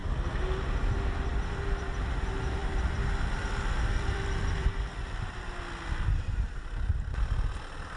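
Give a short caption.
Kubota M6040SU tractor's four-cylinder diesel engine running under load as it pulls through deep mud.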